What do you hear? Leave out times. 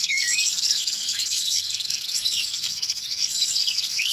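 Bird-lure recording of a noisy mixed chorus of many small wild birds calling at once: a dense, continuous mass of high chirps and twitters.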